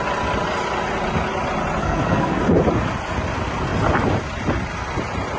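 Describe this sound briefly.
Volvo FM420 tractor unit's 13-litre six-cylinder diesel idling steadily.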